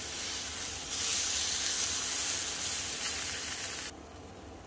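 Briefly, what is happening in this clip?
Beef steak sizzling as it sears in a cast iron skillet.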